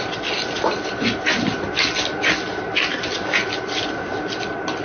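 Gloved hands kneading and working a stiff homemade pop-up bait paste. The glove and dough make soft, irregular crackles and ticks, with one sharper click just under a second in.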